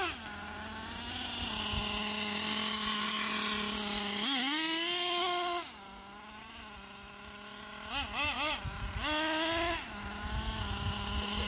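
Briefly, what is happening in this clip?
Small two-stroke glow engine of a nitro RC truck running during break-in. Its pitch climbs in short bursts as the throttle is blipped, several times.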